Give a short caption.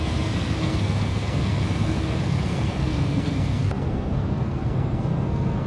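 Barge unloading machinery running steadily: a low engine drone under a continuous hiss of river gravel pouring down through the hold's unloading slot.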